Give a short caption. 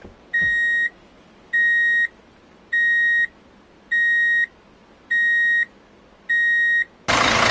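Vehicle reversing alarm.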